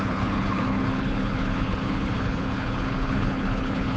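John Deere tractor engine running steadily at working speed, heard inside the cab. The PTO is driving a flail stubble beater: a steady, even drone.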